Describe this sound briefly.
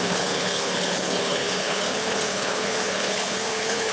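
Chevy S-10 mega mud truck's engine running hard through open exhaust stacks as it spins its V-tread paddle tires in deep mud, revving up and down.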